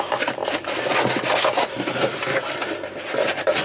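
Handling noise from a plastic military canteen and its stainless-steel cup being worked in a fabric pouch: irregular rustling, scraping and small clicks.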